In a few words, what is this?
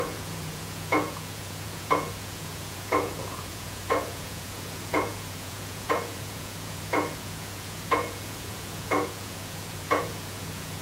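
longcase clock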